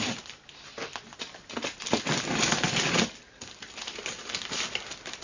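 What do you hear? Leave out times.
Clear plastic wrap and packing tape being slit and peeled off a cardboard shipping box, tearing and rustling in irregular spells with short pauses between pulls.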